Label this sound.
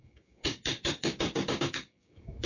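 chisel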